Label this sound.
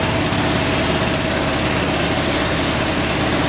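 coating machine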